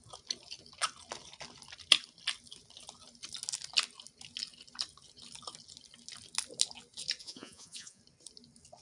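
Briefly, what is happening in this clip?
Close-up eating of a buttery seafood boil: wet chewing and smacking, with small crackles of crawfish shells being peeled by hand.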